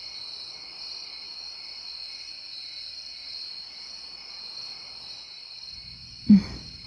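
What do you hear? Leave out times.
Crickets chirping in a steady, continuous trill.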